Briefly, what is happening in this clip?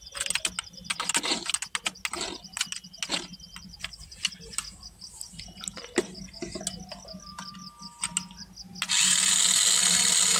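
Small electric drive motor and plastic gears of a Majorette 1:24 radio-controlled Mercedes SLS AMG toy car, whirring and clicking faintly in short spurts as it is driven in stops and starts on a wooden board.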